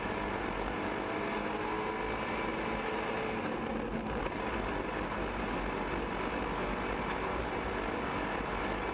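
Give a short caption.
Dirt-track race car engine running hard at racing speed, heard loud from inside the cockpit.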